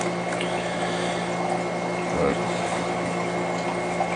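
Steady faint electrical hum and hiss of room tone, with one brief murmur from a voice about halfway through.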